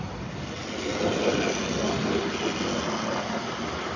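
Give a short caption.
Tri-ang/Hornby OO-gauge A3 'Flying Scotsman' model locomotive running on the track, pulling its coaches.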